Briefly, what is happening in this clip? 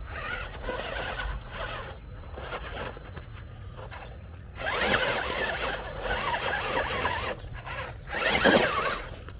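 A 1/10-scale RC rock crawler's electric motor and geared drivetrain whining in stop-start bursts as it is throttled up over rocks.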